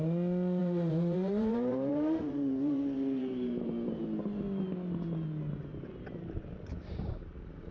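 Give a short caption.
Yamaha R6 inline-four sportbike engine revved hard for a burnout: a few quick rising revs.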